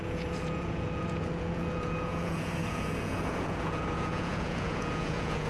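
JCB backhoe loader's diesel engine running under load as it works its loaded bucket, with a reversing alarm repeatedly beeping over it.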